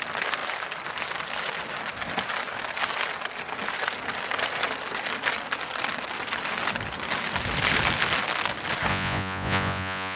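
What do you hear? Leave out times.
Steady rain pattering: a dense hiss made of many small drop impacts.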